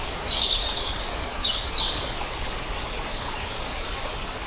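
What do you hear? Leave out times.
Birds chirping in short, irregular calls over a steady low hiss of background ambience; no mixer motor is heard.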